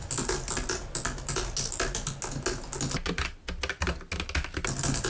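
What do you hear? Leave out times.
Fast typing on a Logicool MX Keys, whose low-profile scissor-switch keys give a soft, light clicking.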